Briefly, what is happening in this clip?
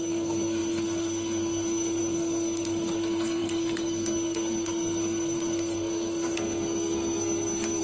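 Vacuum cleaner switched on.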